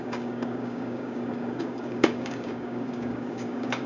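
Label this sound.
laptop bezel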